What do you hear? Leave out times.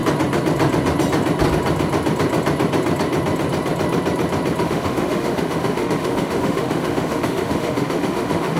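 Computerized embroidery machine stitching out a design: the needle runs at a steady, rapid rate while the embroidery arm shifts the hoop.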